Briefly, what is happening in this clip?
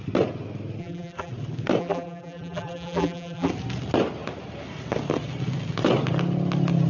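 Aerial fireworks bursting overhead.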